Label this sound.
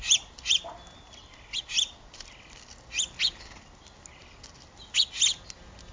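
finch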